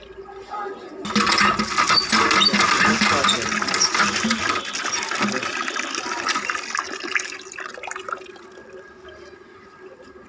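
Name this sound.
water tap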